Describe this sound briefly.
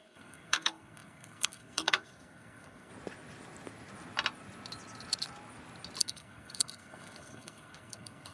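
Floral pruners snipping aster stems into smaller sprigs.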